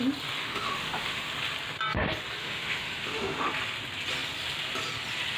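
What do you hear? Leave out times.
Macaroni with chicken, egg and vegetables sizzling in an iron kadai, stir-fried with a metal spatula that scrapes and ticks against the pan.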